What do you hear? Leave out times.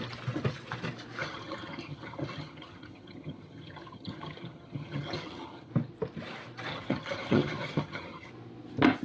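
Thick liquid laundry soap pouring in a thin stream from an upturned plastic bottle into a plastic basin of foamy soapy water, stirred with a wooden spoon.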